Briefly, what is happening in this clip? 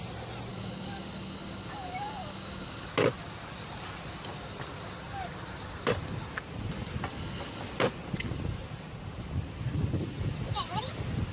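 A toddler babbling and calling in short wavering sounds, over a steady low hum.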